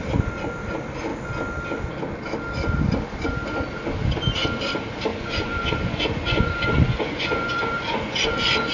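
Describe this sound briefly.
Construction machinery: an engine's steady drone.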